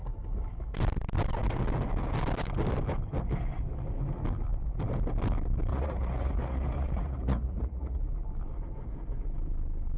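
Car jolting at speed over a rough roadside verge: a loud, heavy rumble of tyres on dirt and gravel with repeated thumps and knocks from the suspension, picked up by the dashcam's microphone. It cuts off suddenly near the end.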